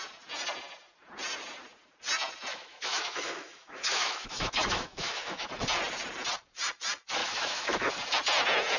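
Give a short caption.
Heavily distorted, effects-processed audio, a harsh crackling noise that keeps cutting in and out.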